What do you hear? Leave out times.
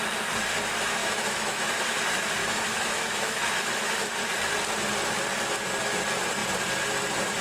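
Osterizer countertop blender running steadily at speed, puréeing bananas with a little water and lemon juice into a smooth sauce.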